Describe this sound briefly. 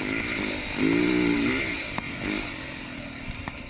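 Husaberg dirt bike engine being ridden on and off the throttle, its note rising and falling in short revs.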